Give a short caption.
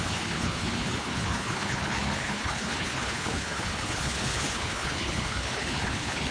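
Steady rushing noise of heavy storm rain and churning floodwater as a city transit bus wades through a flooded street, pushing a wake.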